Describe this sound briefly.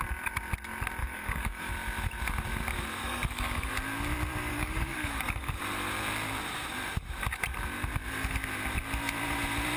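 ATV engine running as the quad travels, its pitch rising and falling several times as the throttle is opened and eased off. Short knocks and rattles come through along with it.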